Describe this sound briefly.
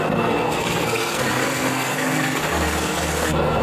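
A power tool working wood, running steadily throughout.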